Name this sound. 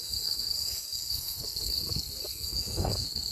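insects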